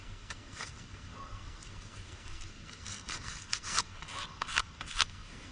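Digging and handling in soil and leaf litter while recovering a detected target: a string of crunches and scrapes, busiest in the second half.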